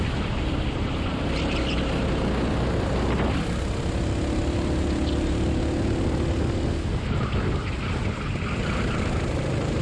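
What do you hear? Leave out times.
Racing go-kart engine driven at race pace, its revs rising and falling as it accelerates and slows through the corners, with wind noise mixed in.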